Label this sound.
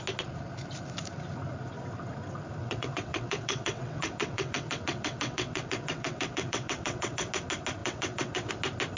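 ratchet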